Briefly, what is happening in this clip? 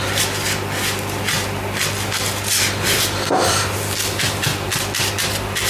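Ink brush tapping and flicking on paper.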